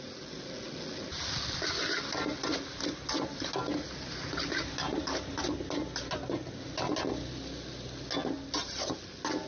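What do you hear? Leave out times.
Steel spatula scraping and clanking against a wok as noodles are tossed and stir-fried, over steady sizzling. The strokes come in quick irregular runs.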